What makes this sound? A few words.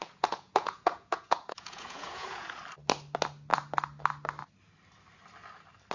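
taps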